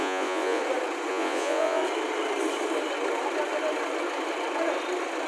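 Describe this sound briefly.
JCB backhoe loader's diesel engine running steadily near idle.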